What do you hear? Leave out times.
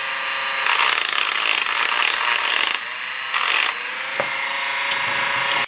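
Cordless rotary tool with a small grinding stone running at high speed, grinding the metal terminal end of an 18650 lithium-ion cell to roughen it so it takes solder. It makes a steady high whine, and the grinding noise swells and fades as the stone is pressed to the metal.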